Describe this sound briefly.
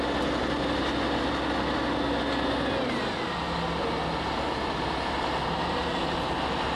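Heavy flatbed truck's diesel engine running as the truck pulls through and away.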